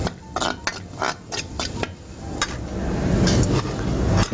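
A spoon stirring and scraping dry roasted gram flour (besan) in a brass kadai, with a quick run of scrapes and clicks against the pan in the first two seconds, then a couple of clicks near the end.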